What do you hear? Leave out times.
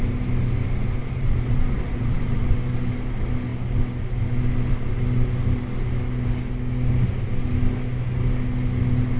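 Beechcraft G58 Baron's twin six-cylinder piston engines and propellers droning steadily in the cabin. The engines are at reduced power as the airplane slows toward full-flap speed on approach.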